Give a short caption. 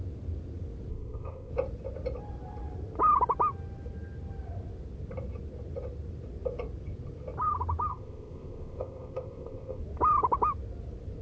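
Zebra dove (perkutut) cooing.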